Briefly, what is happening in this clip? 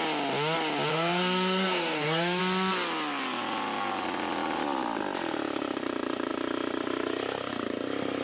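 Remington SL-11 A two-stroke chainsaw running after its repair, idling steadily and revved up and back down in throttle blips.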